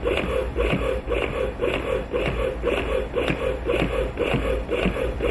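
Medela Pump In Style double electric breast pump running, its motor cycling the suction in a steady rhythm of about two strokes a second.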